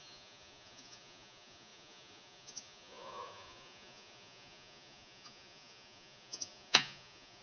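Computer keyboard keys clicking sparsely as a terminal command is typed, with a quick cluster of keystrokes near the end and then one sharper, louder key press as the command is entered.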